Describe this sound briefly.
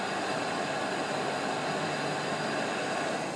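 Jingwei RC03 flatbed cutter milling a 1.5 mm acrylic sheet: a loud, steady whir from the high-speed router spindle and the vacuum hold-down blower under the table.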